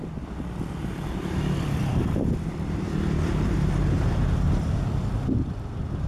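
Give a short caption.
Diesel engine of a loaded dump truck running and revving up and down as the truck manoeuvres slowly over rough dirt, with occasional sharp clunks.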